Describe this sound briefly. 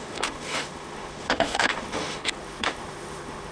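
Antique Willcox & Gibbs hand-crank sewing machine being handled and turned by hand.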